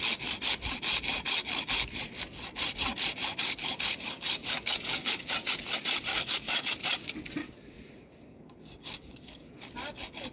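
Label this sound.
hand saw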